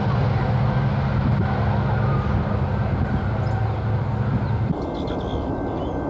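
A low, steady engine drone that cuts off suddenly about four and a half seconds in. After it comes quieter open-air background with small birds chirping briefly several times.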